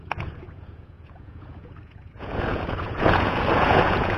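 A single soft click, then about two and a half seconds in water starts splashing and sloshing around the fish net, growing louder and running on steadily.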